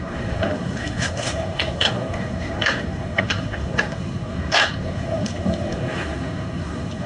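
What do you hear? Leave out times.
Steel suspension parts clinking and knocking together as a leaf spring and its spring plate are handled and set on a rear axle housing: a scattered series of sharp metallic clicks.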